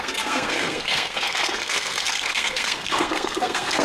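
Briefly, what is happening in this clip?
Shovels scraping and digging into a pile of loose oyster shells, with shells clattering and clinking into metal buckets: a continuous, uneven jumble of sharp clinks and crunches.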